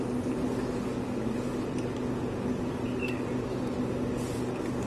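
A steady, low machine hum is the main sound. Over it come a few faint clicks from cats crunching dry kibble.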